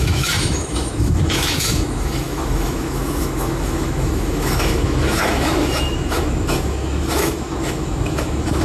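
Flour and spices being sifted through a stainless-steel mesh sieve: a spoon scraping and rubbing the powder through the mesh, with a few sharp knocks of spoon and sieve along the way.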